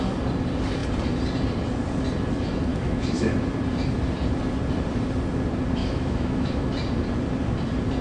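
A steady low rumble with a constant hum, and faint voices murmuring underneath.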